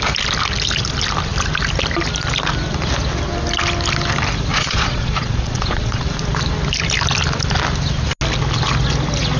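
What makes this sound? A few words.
fire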